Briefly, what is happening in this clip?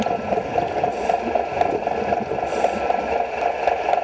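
Underwater wet stick welding on a steel pile: the arc crackles and buzzes steadily through the water.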